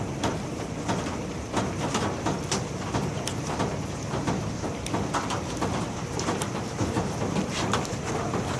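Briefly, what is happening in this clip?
Outdoor storm ambience: a steady hiss with scattered, irregular sharp ticks and taps throughout.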